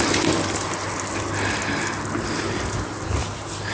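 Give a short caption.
Powdered calcium carbonate being poured from a plastic bag into a metal bucket of water: a faint, soft pour with a few light clicks from the bag.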